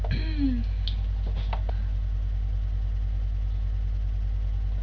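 Steady low electrical hum picked up by a cheap webcam microphone. About half a second in there is a short pitch-gliding vocal sound, and a few faint clicks follow over the next second or so.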